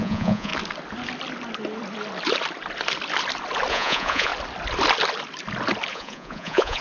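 Footsteps wading through shallow seawater on a rocky shore in drain-hole water shoes: irregular splashes and trickling water.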